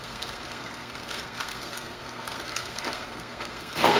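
Steady background hiss with a few faint ticks, and a short burst of noise lasting about a third of a second near the end.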